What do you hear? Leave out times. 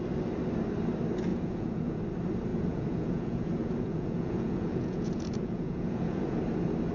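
Cabin noise of a Boeing 737-400 taxiing onto the runway: its CFM56-3 turbofans at idle give a steady hum with a few held low tones, heard inside the cabin over the wing. Scattered brief clicks and rattles come and go over it.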